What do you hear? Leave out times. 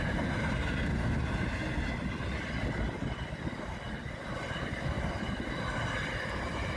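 Intermodal container freight train passing at speed over a level crossing: a continuous heavy rumble of wagons and wheels on the rails.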